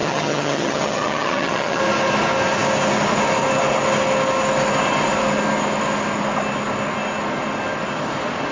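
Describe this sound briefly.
Freight train approaching and passing.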